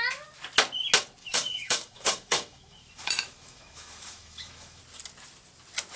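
Small hammer tapping on a rattan lashing wrapped around a bamboo pole: about seven sharp knocks, roughly three a second, in the first three and a half seconds, then only faint handling noise.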